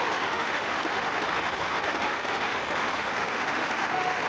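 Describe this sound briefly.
Applause from a large crowd of tens of thousands, a dense, steady clapping that holds without a break.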